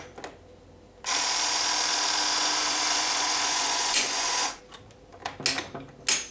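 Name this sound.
RC excavator motor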